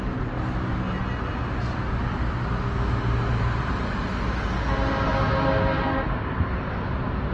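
Busy road traffic noise from cars, minibuses and motorbikes passing below, with a vehicle horn held for about a second just past the middle.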